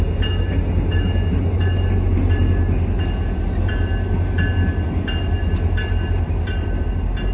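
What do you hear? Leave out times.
CSX diesel locomotives and passenger cars rumbling across a steel girder bridge, heaviest while the locomotives pass, with the wheels clacking regularly.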